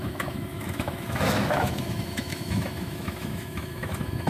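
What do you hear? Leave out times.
Hydraulic garbage compactor running with a steady hum as its ram pushes into a wooden dresser, the wood cracking and splintering now and then.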